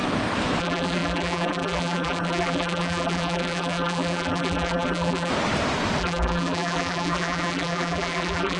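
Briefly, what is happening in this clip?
Rain-swollen creek rushing, a steady even noise of fast-flowing floodwater with no breaks.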